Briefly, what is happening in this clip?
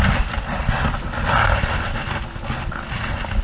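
Handling noise from fishing gear on a plastic kayak: scattered knocks, clicks and rustles over an uneven low rumble on the camera microphone.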